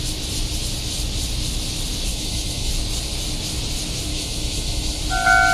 忠義里, Zhongli Dist., Taoyuan City - in the Railroad Crossing
Factory sound, Cicada cry, Traffic sound, The train runs through, Railroad Crossing